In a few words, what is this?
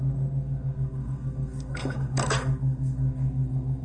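machine hum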